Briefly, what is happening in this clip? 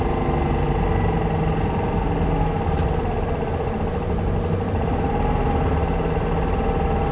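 Keio city route bus's engine and drivetrain running as the bus drives, a steady hum with a whine that rises and falls gently with speed.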